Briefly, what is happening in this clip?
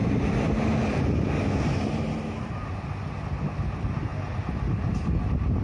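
Large intercity bus's diesel engine running with a steady low rumble as the bus pulls out slowly, with wind buffeting the microphone.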